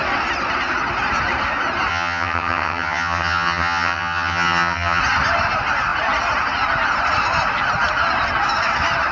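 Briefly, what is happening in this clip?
Scattered single calls of waterfowl.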